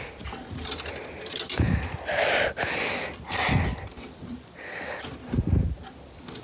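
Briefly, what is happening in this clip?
Plastic clothes hangers clicking and scraping along a closet rod as garments are pushed aside, with fabric rustling and a few dull bumps.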